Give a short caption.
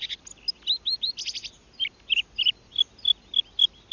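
Bluethroat singing.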